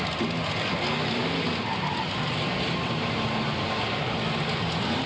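Demolition-derby car engines running and revving together, a steady mass of engine noise with pitches sliding up and down.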